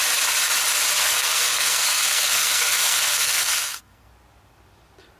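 Marinated chicken skewers sizzling in oil in a frying pan, a steady sizzle that stops abruptly about three and a half seconds in.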